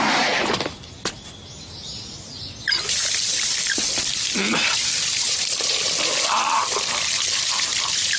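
A steady, water-like hiss starts suddenly about two and a half seconds in and holds, with a few short high chirps over it; before it, a few soft clicks.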